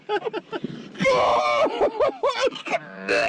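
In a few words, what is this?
laughter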